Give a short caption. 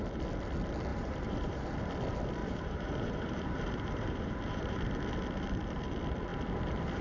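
Loud, steady rush of wind over the microphone of a handlebar-mounted camera on a road bike descending fast.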